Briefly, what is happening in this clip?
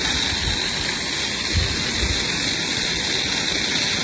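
Steady hiss of a fine water spray falling on a stacked vertical planter tower and raised garden beds.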